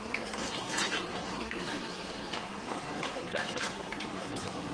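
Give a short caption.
A large dog biting and chewing a watermelon slice held out by hand: scattered wet crunches as its teeth work the flesh and rind.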